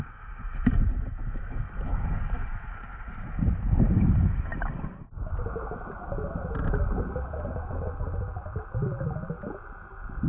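Muffled underwater sound recorded through a camera's waterproof housing: water rushing past with low thumping gusts, changing abruptly about halfway through where the footage is cut.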